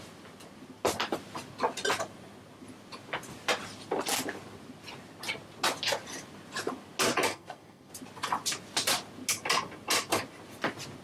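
A CD being handled and loaded into a portable CD player: a run of irregular light plastic clicks and clacks, the sharpest about seven seconds in.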